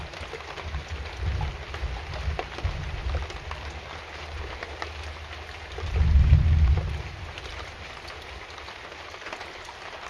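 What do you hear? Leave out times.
Rain falling steadily during a thunderstorm, a soft even hiss made up of many small drop ticks.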